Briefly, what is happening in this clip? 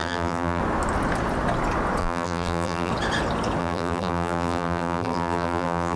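Lemonade poured from a pitcher into a glass with ice, over a steady background hiss.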